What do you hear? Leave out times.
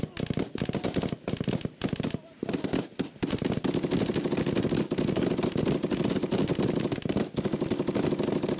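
Loud automatic gunfire.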